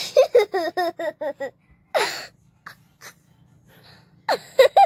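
Young child laughing in two runs of quick, high-pitched 'ha-ha-ha' bursts, with a gasping breath between them.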